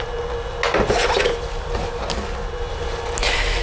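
Cardboard packaging handled and set down: soft rubbing of card with a few light knocks in the first second and a half.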